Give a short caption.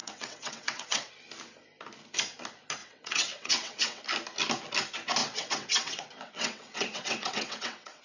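Rapid, irregular scraping and clicking as a hand tool shaves burrs off the edges of hole-saw-cut holes in a plastic pipe, stroke after stroke with a few short pauses.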